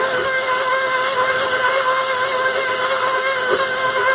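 A 6-quart stand mixer running at a steady speed, a constant motor hum with a whining tone, as it mixes chopped pecans into butter cookie dough.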